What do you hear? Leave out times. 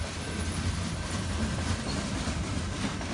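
Freight train tank cars and covered hopper cars rolling past.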